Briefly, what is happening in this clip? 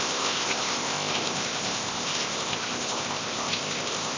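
Steady rain sound: an even hiss with faint scattered ticks of drops.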